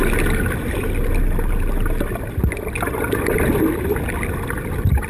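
Muffled underwater sound from a camera held just below the sea surface: a low, steady water rush with two dull thumps, one about two and a half seconds in and one near the end.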